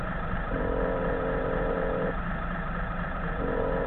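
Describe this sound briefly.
Radio-controlled model truck running with a steady engine-like hum.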